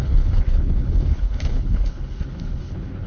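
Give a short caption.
A car being driven on city streets: steady low rumble of tyres and engine.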